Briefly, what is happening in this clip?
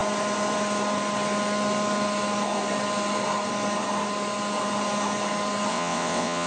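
Electric blower running steadily, a constant motor whine over a loud rush of air from its nozzle.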